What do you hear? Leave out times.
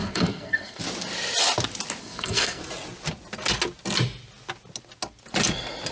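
Irregular knocks and clunks with rustling between them as a car door is opened and shut.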